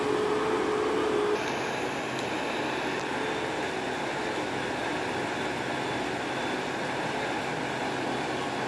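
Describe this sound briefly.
A JCB 4DX backhoe loader's diesel engine running steadily as the machine works.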